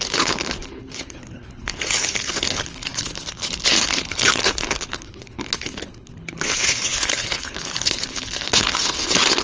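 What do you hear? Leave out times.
Foil trading-card pack wrappers being torn open and crumpled by hand, crinkling in irregular bursts.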